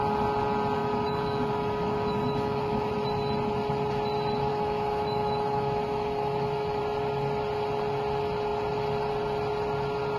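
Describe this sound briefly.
Vibratory stress relief exciter shaking a large steel casting, giving a steady machine hum: a constant buzzing tone with several fixed overtones and no change in pitch.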